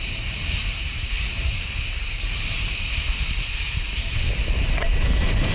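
Wind buffeting the microphone of a camera moving fast down a sand dune on a sandboard run: a low rumble that grows louder about four and a half seconds in, with a single sharp click just before.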